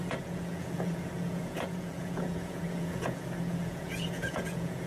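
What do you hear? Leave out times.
Kitchen knife cutting a peeled eggplant lengthwise on a plastic cutting board.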